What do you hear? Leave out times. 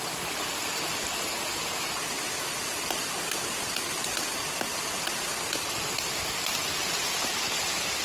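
Mountain stream running steadily.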